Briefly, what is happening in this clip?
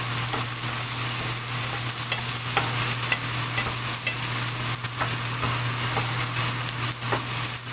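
Garlic, ginger and whole black peppercorns sizzling in hot oil in a stainless steel pan, stirred with a black spatula that scrapes and clicks against the pan.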